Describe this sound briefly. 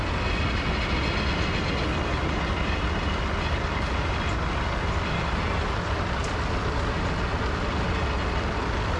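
Belt-driven circular sawmill running, with a steady low machinery rumble.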